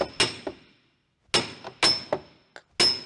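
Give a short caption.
Hammer blows on a steel bar driving a rusted-in front wheel bearing out of a MINI Cooper R50's hub.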